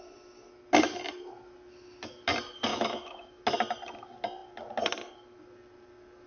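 Sharp knocks and light metallic clatter of stand-fan parts being handled and fitted: the wire guard and a plastic locking ring knocking together. There are several knocks, the loudest about a second in, the rest between about two and five seconds in.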